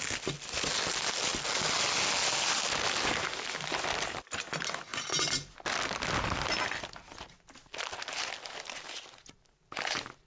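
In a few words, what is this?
plastic wrap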